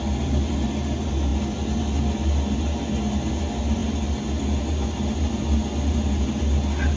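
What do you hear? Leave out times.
Coleman 533 gasoline camp stove's pressurized burner running, a steady rushing noise.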